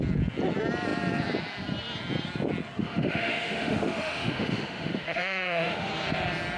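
Sheep bleating, several short high calls, over many short crunching and tearing sounds of a flock cropping grass.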